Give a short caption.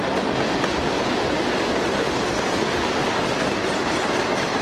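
A long freight train of tank cars rolls past with a steady clatter of wheels on the rails.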